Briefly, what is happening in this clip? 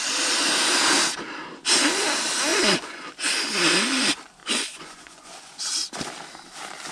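Inflatable camping pillow being blown up by mouth.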